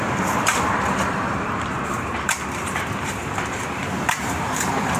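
Shovels and a long-handled digging tool striking into soil: a handful of sharp, irregularly spaced knocks over a steady background hiss.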